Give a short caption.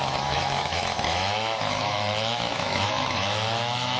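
Two-stroke Stihl chainsaws, an 070 and an MS 381, running at full throttle while cutting through a mahogany trunk, two saws at once for much of the time. The engine pitch keeps wavering up and down as the chains bog in the wood and pick up again.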